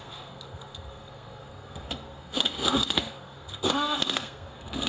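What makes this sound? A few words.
power tool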